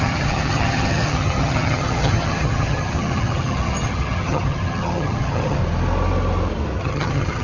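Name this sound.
diesel engine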